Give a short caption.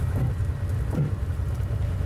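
Car engine running, a steady low rumble heard from inside the car with its window open, with faint voices in the background.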